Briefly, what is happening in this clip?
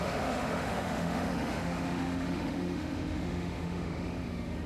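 Heavy military vehicles' diesel engines running.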